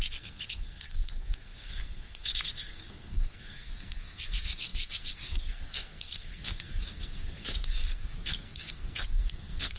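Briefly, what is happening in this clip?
Ferrocerium fire-steel rod being struck with a scraper over a tinder bundle.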